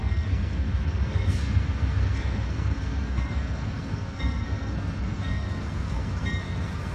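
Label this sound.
train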